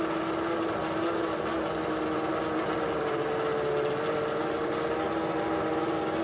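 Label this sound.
race car engine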